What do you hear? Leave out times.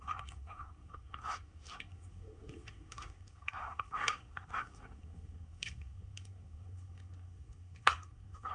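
Paracord strands handled and pulled through a knot by hand: short scratchy rustles of cord rubbing on cord and fingers, with a few sharp clicks.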